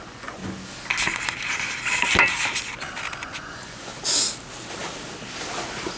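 Clicks, rattles and knocks of a mesh office chair being grabbed and moved, with one sharp knock about two seconds in and a brief rustling swish near the middle.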